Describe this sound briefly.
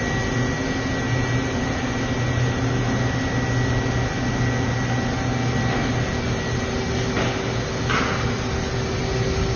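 Tongtai TMV-510T CNC vertical mill running.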